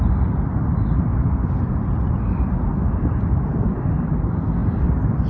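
Steady low rumble and hiss of outdoor background noise, with two faint short high whistles about three and a half and four and a half seconds in.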